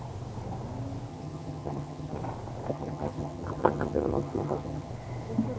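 Indistinct voices talking over the steady low hum of a small boat's motor under way.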